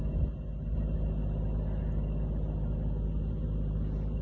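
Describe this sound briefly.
A steady low rumble.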